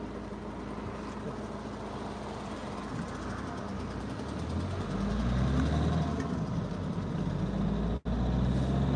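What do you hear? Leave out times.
Heard from inside a car's cabin: a steady low engine hum while the car waits at a junction, with other cars passing outside.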